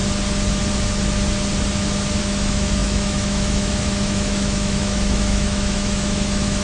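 Steady hiss with a low, even electrical hum: the background noise of a recording or sound system.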